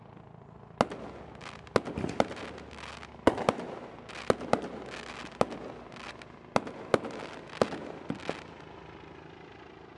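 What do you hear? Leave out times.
Aerial fireworks bursting overhead: sharp bangs in quick, irregular succession, broken by a few brief lulls.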